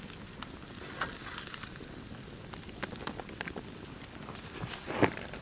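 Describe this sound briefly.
Wood campfire crackling and popping under a skillet of potatoes and meat sizzling steadily.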